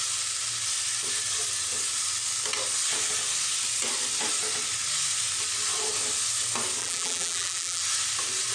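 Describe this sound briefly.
Sliced potatoes, carrots and green chillies sizzling steadily as they fry in masala in a kadai, while a steel spatula stirs them with repeated scrapes against the pan.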